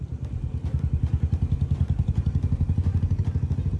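An engine idling close by: a steady low throb of about a dozen beats a second that grows louder about a second in.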